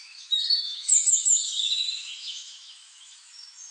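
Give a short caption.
Several wild birds singing and chirping at once.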